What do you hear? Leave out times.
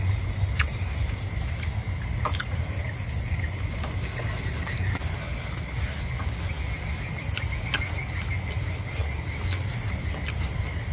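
Night-time chorus of crickets and other insects: a steady, high-pitched trilling that does not let up, over a low steady rumble, with a few faint, scattered clicks.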